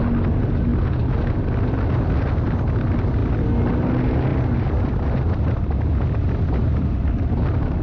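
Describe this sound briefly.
Side-by-side UTV engine running at speed on a rough dirt track, a steady drone whose pitch wavers as it slows and speeds up, with wind buffeting the microphone and frequent knocks and rattles from the bumps.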